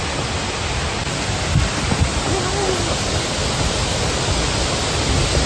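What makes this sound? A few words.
waterfall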